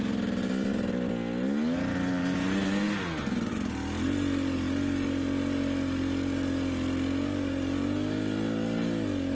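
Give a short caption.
2017 Husqvarna TE 250 two-stroke enduro engine revving up and falling back over and over under load as the bike labours up a steep, leaf-covered climb.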